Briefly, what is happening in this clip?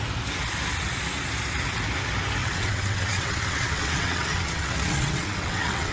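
Engine and road noise heard from inside a moving vehicle in city traffic.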